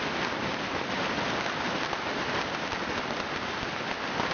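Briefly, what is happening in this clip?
A dense, unbroken crackle of bottle rockets and firecrackers going off by the hundreds, sounding like heavy rain, with a few louder cracks standing out.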